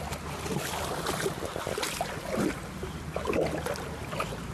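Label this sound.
dog splashing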